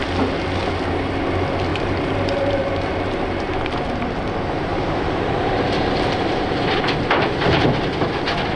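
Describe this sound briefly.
Hitachi Zaxis 470 LCH excavator working: the diesel engine runs steadily under load with a hydraulic whine that comes and goes.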